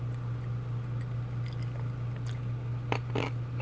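A person sipping and swallowing a drink from a glass, with a few soft clicks in the second half, over a steady low hum.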